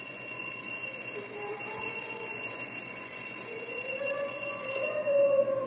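Alarm clock ringing with a steady, high, bell-like tone that dies away about five and a half seconds in. It is the cue for a hearing dog to wake its deaf user. Underneath, a softer, lower tone slowly rises and falls.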